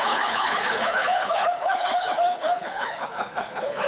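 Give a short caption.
Audience laughing, many voices overlapping in a long wave of laughter.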